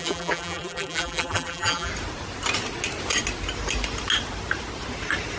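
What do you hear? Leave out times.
Scattered light metallic clicks and taps as a long through-bolt is fed through an electric trolling motor's housing and worked into its thread.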